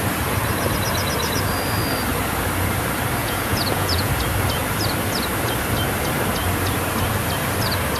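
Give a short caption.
Shallow stream flowing over flat rock, a steady rushing hiss, with a bird calling over it in repeated quick runs of short high chirps.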